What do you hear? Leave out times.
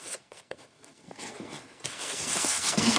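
Cardboard box being handled: the flaps and sides rubbing and scraping.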